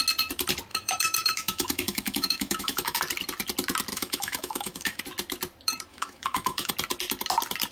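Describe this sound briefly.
Wire whisk beating raw eggs in a ceramic bowl: rapid, steady clicking and tapping of the wire against the bowl.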